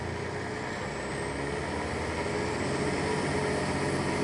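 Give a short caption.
The Detroit Diesel Series 60 diesel engine of a 2001 MCI D4000 coach bus runs steadily.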